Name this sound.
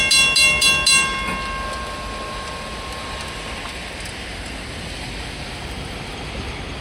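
crossing bell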